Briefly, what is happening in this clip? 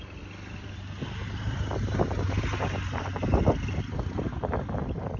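A motor vehicle running close by.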